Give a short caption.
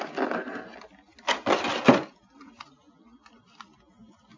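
Toy packaging being opened: a clear plastic blister tray and cardboard box crinkling and rustling in irregular bursts.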